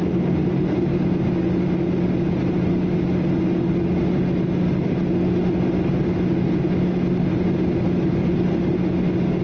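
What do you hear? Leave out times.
Steady cabin noise of a Boeing 737-800 in flight: the even drone of its CFM56 turbofan engines and rushing air, with a steady low hum.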